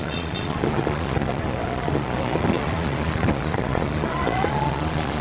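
Fireworks display: a steady low rumble of bursting shells with many sharp bangs and crackles, and wind on the microphone. A few short whistling tones, one rising, come about two seconds in and near the end.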